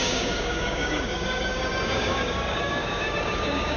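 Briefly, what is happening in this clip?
Class 66 diesel locomotive's EMD two-stroke V12 engine running steadily.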